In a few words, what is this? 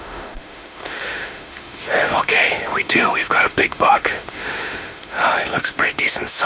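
whispering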